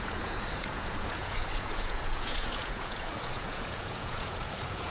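Steady rush of a shallow creek with some low wind rumble, and a few light ticks around two seconds in.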